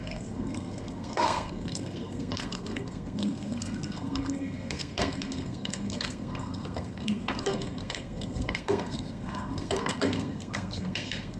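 A stirring utensil clicking and tapping irregularly against the sides of a measuring jug while gelatin is stirred into hot orange juice to dissolve it, with one louder knock about a second in. There is faint liquid stirring between the clicks.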